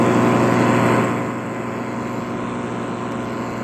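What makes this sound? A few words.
radio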